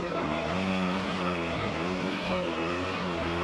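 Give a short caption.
Honda CRF450L's single-cylinder four-stroke engine revving up and down under throttle as the bike is ridden over a rough, rutted dirt section, its pitch rising and falling several times.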